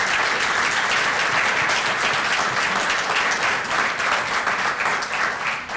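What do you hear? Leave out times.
Audience applauding: a couple of lone claps.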